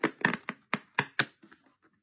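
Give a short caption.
Cardboard box being opened by hand: tearing, scraping and tapping of cardboard in irregular spurts.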